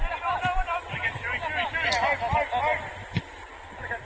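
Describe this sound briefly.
Footballers' voices shouting and calling to each other across the pitch during play, heard from a distance.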